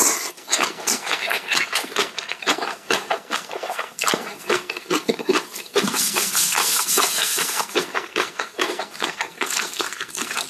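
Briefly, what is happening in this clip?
Close-up eating sounds of instant ramen.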